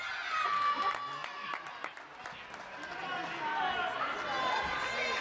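Parents and children calling out and chattering in an echoing gym during a kids' indoor soccer game, with a few sharp knocks of the ball being kicked about one to two seconds in.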